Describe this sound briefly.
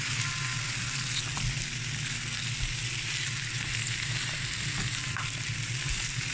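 Sliced bottle gourd sizzling in hot oil and spice paste in a non-stick pan as it is stirred with a spatula, over a steady low hum.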